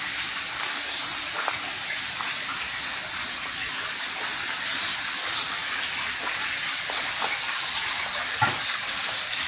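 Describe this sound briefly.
Steady rush of running water.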